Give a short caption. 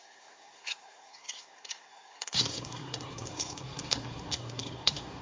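Boiled eggshell crackling and snapping in short, irregular clicks as fingers peel hard-boiled eggs.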